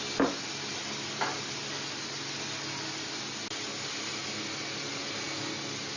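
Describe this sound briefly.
Steady hiss of background noise with a few light knocks.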